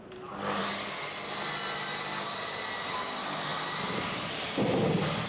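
A workshop power tool running steadily for about four seconds, then stopping, with a short low rush as it stops.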